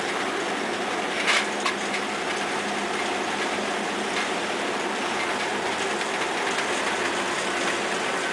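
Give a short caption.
Cummins diesel engine running steadily inside the cab of a 1930 Moore Speedcrane, with the crane's drums and gear train rattling as they turn.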